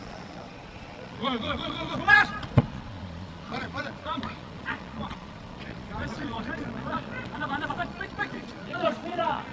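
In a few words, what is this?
football match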